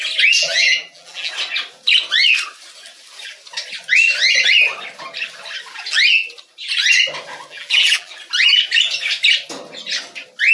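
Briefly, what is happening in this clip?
Budgerigars chattering: a busy, continuous run of short, sliding chirps and squawks, one after another with only brief gaps.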